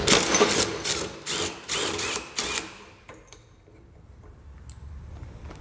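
Cordless driver with a 14 mm socket running in a series of short bursts for about three seconds, backing out the bolt that holds the lawn tractor's steering wheel on its shaft. Then a few faint clicks.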